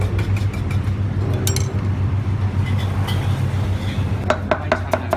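Cleaver slicing cucumber on a thick wooden chopping block: a quick run of about seven chops, some five a second, near the end. Before it, a single light clink about one and a half seconds in, over a steady low hum.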